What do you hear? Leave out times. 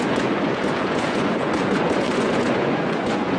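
Many fireworks going off at once: rockets bursting, with crackling and banging that blend into a dense, unbroken barrage.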